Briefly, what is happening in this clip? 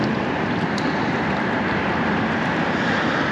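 Wind buffeting the microphone over open water.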